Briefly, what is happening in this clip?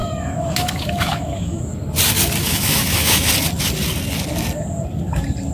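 Water sloshing and trickling at a pond's edge, with a few short splashy bursts.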